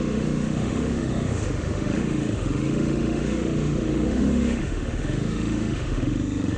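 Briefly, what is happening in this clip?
Off-road dirt bike engine revving up and dropping back again and again as the throttle is worked over rough trail, heard from on the bike.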